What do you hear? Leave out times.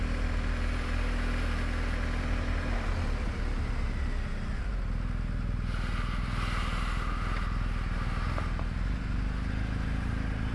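Motorcycle engine running at low speed, heard from on board the bike.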